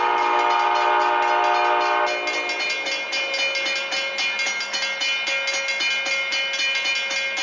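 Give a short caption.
Approaching train's locomotive air horn sounding three long blasts.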